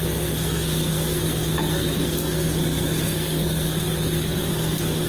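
Steady low kitchen hum with a faint hiss. A couple of faint light taps come about two seconds in, from a wooden spatula against the wok as cooked okra is served out.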